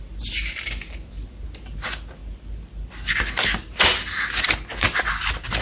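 Paper instruction booklet handled and its pages flipped: a soft sliding rustle at first, then a run of crisp page rustles and crinkles, with one sharp paper snap about four seconds in.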